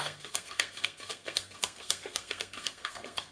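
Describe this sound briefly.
A tarot deck being shuffled by hand: quick, irregular clicks and flicks of the cards against each other.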